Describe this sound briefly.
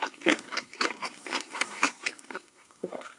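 Close-miked eating: a person biting into and chewing crunchy food, in a dense, irregular run of crisp crunches.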